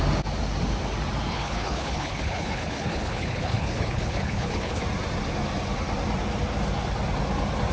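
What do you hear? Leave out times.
Steady low rumble of a motor vehicle, engine and road noise.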